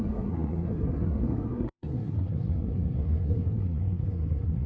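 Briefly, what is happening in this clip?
Jet airliner cabin noise heard from a window seat.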